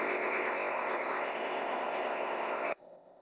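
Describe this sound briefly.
Magni gyroplane's engine running at takeoff power on the takeoff roll, heard loud through the headset intercom. Its pitch rises slightly.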